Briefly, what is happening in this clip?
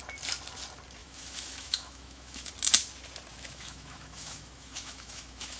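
Footsteps and brushing through jungle undergrowth.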